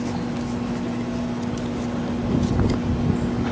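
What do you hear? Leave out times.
Steady low hum with a few faint clicks of a screwdriver and small metal parts as a hydraulic steering helm pump is reassembled by hand.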